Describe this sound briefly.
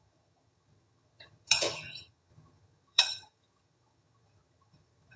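Metal spoon clinking and knocking against a glass bowl and plastic container as chopped onion is scraped in.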